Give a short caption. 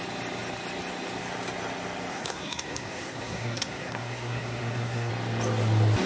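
Metal lathe running with a twist drill boring into a workpiece turning in the chuck: a steady machine hum.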